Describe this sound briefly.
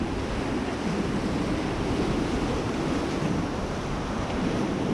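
Whitewater rapids rushing around an inflatable raft, a loud, steady rush of churning water, with wind buffeting the microphone.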